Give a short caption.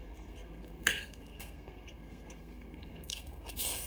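Close-miked mouth sounds of a person eating black bean sauce instant noodles, fried egg and grilled pork sausage: steady chewing and biting with small wet clicks, and a few louder crunchy bites.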